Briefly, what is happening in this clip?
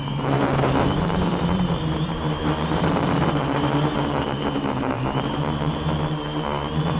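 Quadcopter electric motors and propellers running close to the onboard camera's microphone, several tones sliding up and down in pitch as the throttle changes.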